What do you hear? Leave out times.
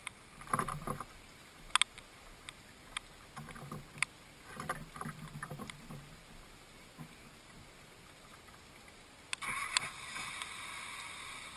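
House sparrow on a wooden feeder.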